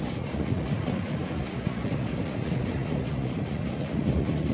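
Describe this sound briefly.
Wind rumbling on the microphone over the steady rush of waves breaking on a sandy beach.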